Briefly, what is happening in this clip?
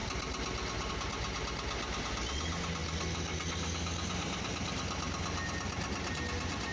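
Hydraulic breaker on a Caterpillar 336D excavator hammering limestone in rapid, continuous blows, over the steady running of the excavators' diesel engines.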